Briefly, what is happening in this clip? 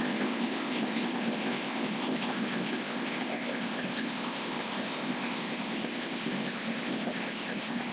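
Freight train tank wagons rolling past.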